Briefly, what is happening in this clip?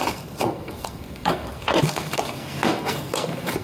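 Small cardboard parts box being opened by hand.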